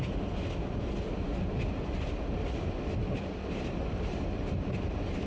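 Strong gale wind buffeting a parked camper van during a snowstorm: a loud, steady, deep rumble with faint irregular ticks.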